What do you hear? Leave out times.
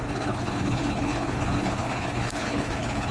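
Steady mechanical hum of a running motor, with a low drone and an even level throughout.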